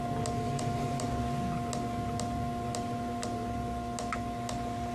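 Keypad button on a WEG CFW11 variable-frequency drive pressed over and over to scroll through its parameter menu: faint, evenly spaced clicks, about two to three a second, over a steady low hum.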